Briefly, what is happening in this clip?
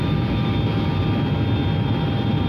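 Turboprop airliner engines and propellers heard from inside the cabin: a steady low drone with a humming tone.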